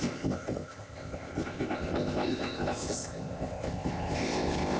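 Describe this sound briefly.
NJ Transit multilevel commuter coaches rolling past at close range, their wheels clicking over the rail joints.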